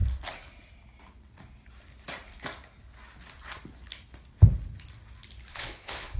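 Dull thuds of a child's bare feet landing on a carpeted floor as she jumps, a handful in all, the loudest about four seconds in, with light crinkly rustling between them.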